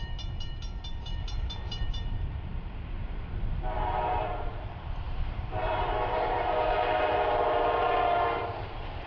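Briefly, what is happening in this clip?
Diesel freight locomotive's air horn sounding six separate blasts, the last two a short and a long: the grade-crossing signal for the crossing it is approaching.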